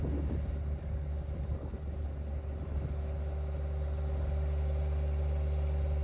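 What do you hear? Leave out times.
Bobcat skid-steer loader's engine running steadily, powering a hydraulic auger drive that turns a steel ground screw into the ground.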